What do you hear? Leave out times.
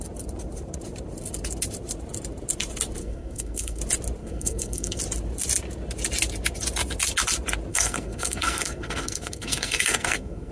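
Foil candy wrapper crinkling and crackling as a stick of chewing candy is unwrapped by hand.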